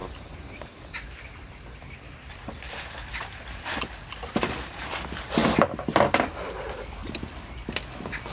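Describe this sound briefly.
A hooked fish splashing at the water's surface as it is landed with a landing net, with scattered knocks and clicks from the net and tackle.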